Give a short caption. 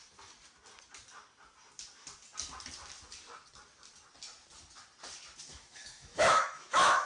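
Pit bull puppy play-barking at an older dog to get him to play.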